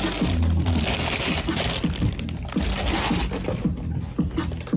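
Packaging crinkling and rustling in irregular crackles, with small clicks, as a compact car amplifier is taken out of its wrapping and handled.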